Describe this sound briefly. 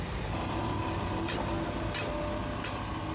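A small engine runs steadily under busy street noise, with people talking in the background.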